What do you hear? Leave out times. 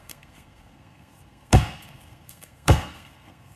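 Axe chopping into the trunk of a slender standing tree to fell it.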